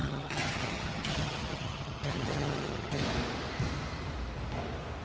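Balls bouncing and thudding on a hard court floor, irregularly about once a second, each impact echoing in a large hall.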